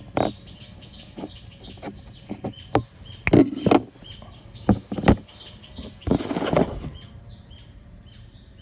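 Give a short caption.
Handling noise while Teflon tape is pulled off its reel and wrapped around a two-stroke oil pump shaft: scattered sharp clicks and knocks.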